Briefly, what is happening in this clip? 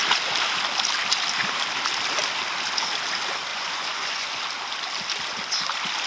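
Sea water churning and splashing steadily as a crowd of Antarctic fur seal pups swims and dives at the surface, with scattered small sharp splashes throughout.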